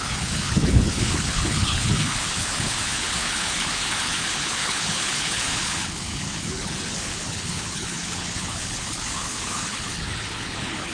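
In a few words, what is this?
floodwater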